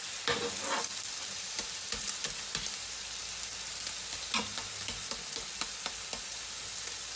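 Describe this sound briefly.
Egg paratha frying in ghee in a pan, with a steady low sizzle.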